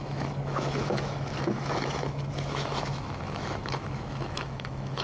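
Nylon scuba BC vest being handled and shifted about, with irregular rustling and clicks of its straps and metal D-rings, over a steady low hum.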